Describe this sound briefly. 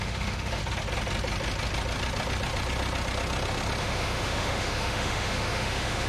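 1969 Minneapolis-Moline U302 diesel tractor engine running steadily as the tractor drives off down the lane.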